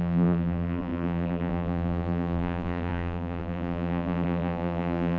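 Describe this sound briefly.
Steady engine and road noise inside a city bus's cab while it drives in town traffic.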